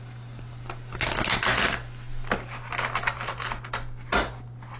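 A tarot deck being shuffled by hand: a quick run of card clicks about a second in, then scattered flicks, and one sharper snap of the cards about four seconds in.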